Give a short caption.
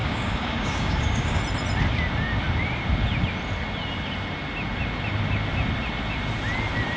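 Outdoor ambience: a steady low rumble with many short, scattered bird chirps.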